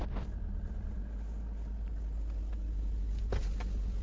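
Small car's engine idling steadily, heard from inside the cabin, with a couple of short noises just after the start and again near the end.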